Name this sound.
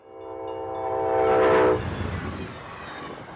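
passing train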